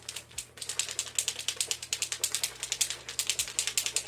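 A bottle of L'Oréal liquid hair chalk being shaken hard, giving a rapid, even rattle of clicks, to mix the colour before it is poured out.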